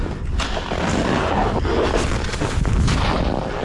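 Skis scraping and carving over packed snow, with wind buffeting the camera microphone as a low rumble. A couple of sharp knocks come through, the loudest and most forceful stretch about three seconds in.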